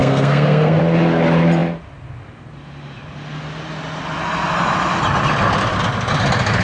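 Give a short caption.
Rally cars driven at full speed on a loose gravel stage, engines revving up and down through gear changes, with tyres working the gravel.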